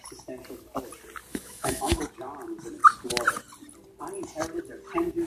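A small dog chewing a chewy dried sweet potato treat: a run of wet mouth clicks and smacks, the sharpest a little past the middle, with short whimpering sounds in the second half.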